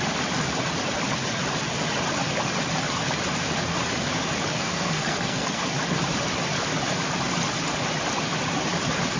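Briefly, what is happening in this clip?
Steady rushing sound of running water, like a stream.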